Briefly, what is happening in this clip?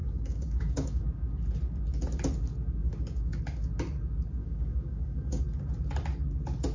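Typing on a computer keyboard: irregular bursts of keystrokes with short pauses between them, over a steady low hum.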